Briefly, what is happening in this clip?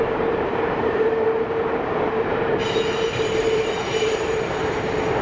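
Heavyweight passenger cars of a train rolling past on the rails with a steady rumble.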